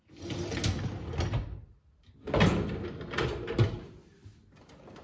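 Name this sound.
dishwasher rack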